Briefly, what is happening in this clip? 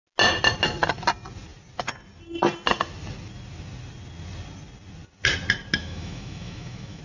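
Aluminium pressure cooker clinking and knocking against a ceramic plate as it is turned upside down onto it to demould a cake.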